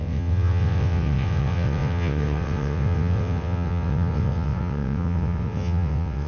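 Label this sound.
boat motor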